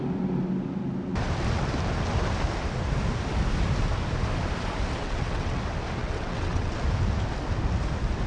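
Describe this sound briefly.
Quad outboard motors on a center-console boat running, with a few rising tones as they are throttled.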